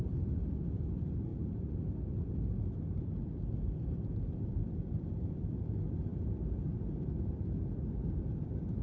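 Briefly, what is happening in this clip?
Airbus A320-200 jet engines at takeoff power, heard from inside the passenger cabin as a steady, deep engine noise during liftoff and climb-out.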